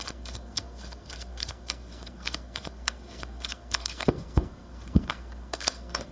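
A deck of tarot cards being shuffled by hand: a quick, uneven run of papery flicks and taps, with a few sharper snaps in the second half.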